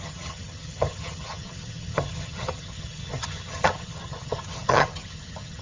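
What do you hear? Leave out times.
Kitchen knife cutting raw chicken tenderloin on a plastic cutting board.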